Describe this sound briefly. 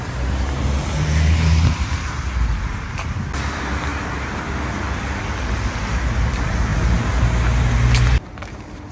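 Wind buffeting the microphone in gusts.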